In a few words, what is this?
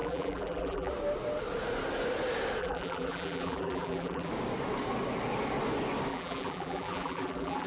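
car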